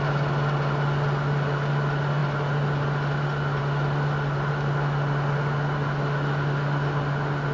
a metal bobsled arrives, transporting systems gets activated.
(SD702, SL502 ORTF)